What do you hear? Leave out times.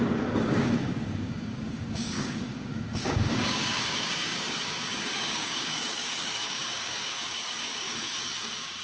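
Rebar mesh welding production line running.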